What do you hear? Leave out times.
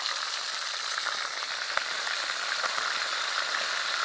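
Pieces of fish frying in hot cooking oil.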